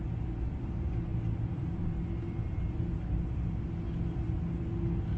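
Cabin noise of a Boeing 747-400 at climb power, heard from a seat behind the wing: its General Electric CF6 turbofans and the airflow give a steady low rumble with a constant hum.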